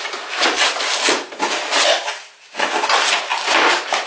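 Cardboard packaging handled in a box: irregular rustling, scraping and knocks as cardboard inserts and parts are shifted and lifted out, with a brief lull about two and a half seconds in and the loudest knock near the end.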